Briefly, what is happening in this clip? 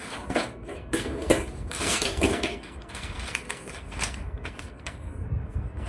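Plastic bags of small parts crinkling and hard plastic walker pieces clicking and clattering on a wooden floor as they are handled.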